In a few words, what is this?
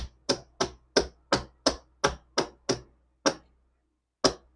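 casino chips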